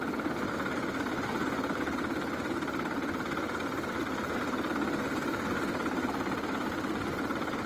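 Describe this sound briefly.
US Coast Guard MH-60 Jayhawk helicopter hovering close overhead: loud, steady rotor chop mixed with turbine engine noise.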